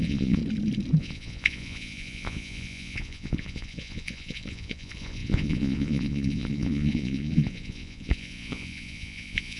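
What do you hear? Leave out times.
Scuba diver breathing through a regulator underwater: a short hiss on each inhale alternates with a gurgling burst of exhaled bubbles, about five breaths in all. Scattered sharp clicks run through it.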